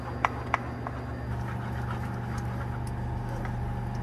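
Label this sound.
spoon and sieve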